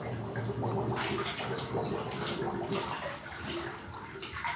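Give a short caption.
Bathwater sloshing and splashing as a clothed body shifts about in a full bathtub.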